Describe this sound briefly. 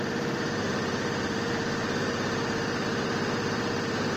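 Diesel fuel-injection pump test bench driving an MTZ-80 (D-240) in-line injection pump, with the pump's injectors firing into the measuring glasses: a steady mechanical hum.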